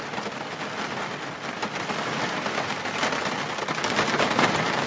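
A dense crackling noise, full of fine clicks, that slowly grows louder and then stops suddenly.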